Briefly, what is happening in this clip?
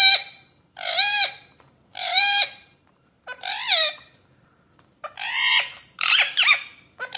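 Indian ringneck parakeet calling over and over.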